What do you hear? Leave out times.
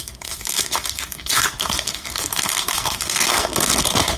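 Foil wrapper of a 2022 Topps Chrome Logofractor baseball card pack being torn open and peeled by hand.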